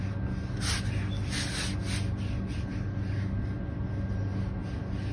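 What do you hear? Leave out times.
Foam applicator pad rubbed back and forth over black plastic car trim, working in a plastic restorer: a scrubbing in quick repeated strokes, with a couple of louder swipes. A steady low hum runs underneath.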